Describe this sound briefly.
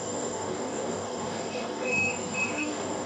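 Aeon Mira 5S laser engraver running an engraving job on its rotary at high speed (20,000 mm per minute): a steady mechanical hum from the machine's motors and fans.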